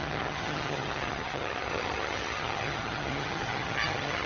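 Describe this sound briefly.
Heavy diesel engines running steadily, with a held whining tone: a dump truck's engine drives the hydraulic hoist that raises its tipper bed, and a bulldozer runs as well.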